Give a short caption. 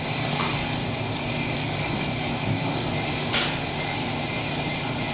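Steady mechanical whooshing with a faint hum, like an indoor appliance running.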